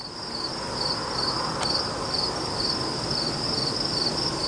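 Crickets chirping, a steady high trill with about two chirps a second over a soft hiss.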